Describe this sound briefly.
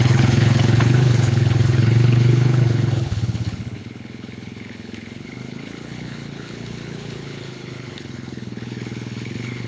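Yamaha Moto-4 250 ATV engine running close up while it tows a loaded log trailer.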